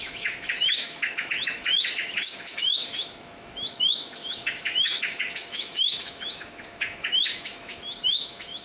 Horní Orlice, Červená Voda, Česká republika - ptáčkové večer